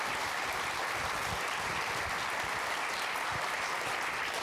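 Audience applauding steadily, a dense even clapping that holds at one level throughout.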